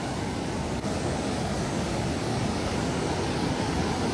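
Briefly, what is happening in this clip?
Fast mountain stream rushing over rocks: a loud, steady rush of white water.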